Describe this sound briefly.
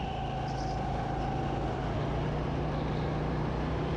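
Go-kart engine heard onboard, running hard around a track.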